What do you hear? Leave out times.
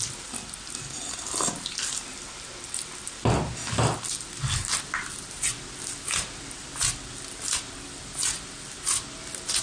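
Hands mixing flour into a soft yeast dough and kneading it in a plastic bowl: faint squishing and soft knocks.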